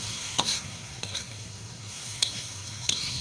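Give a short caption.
A spatula scraping and tapping against a wok as eggplant pieces are stir-fried, in irregular strokes throughout.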